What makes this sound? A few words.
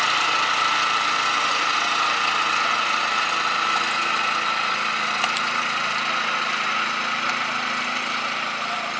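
engine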